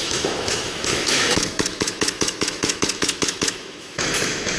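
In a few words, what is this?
airsoft gun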